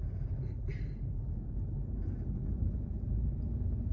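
Steady low rumble of a car driving along a street paved with interlocking blocks.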